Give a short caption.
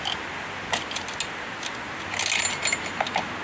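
Steel saw chain links clinking and rattling in short, scattered bursts as an Echo 3/8-inch chain is worked by hand around a chainsaw bar.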